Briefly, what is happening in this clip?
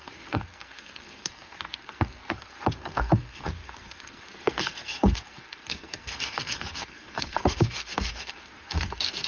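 Dead branches and sticks cracking and snapping many times at irregular intervals, with twigs and brush rustling and scraping between the cracks, as deadwood is pulled loose and broken by hand for firewood.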